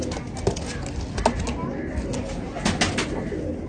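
Domestic pigeons cooing low, with a few sharp clicks and knocks, the loudest about one and a half seconds in and around three seconds in.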